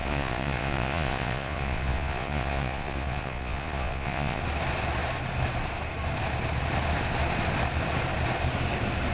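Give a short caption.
Steady rush of wind and road noise from a car travelling at motorway speed, heard on a camera mounted outside the car body, with a constant low rumble underneath.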